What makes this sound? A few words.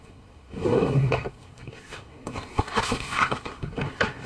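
scoring stylus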